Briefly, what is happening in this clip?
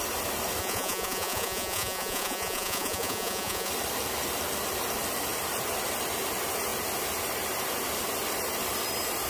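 Handheld circular saw running steadily at full speed as it cuts along a wooden 2x4.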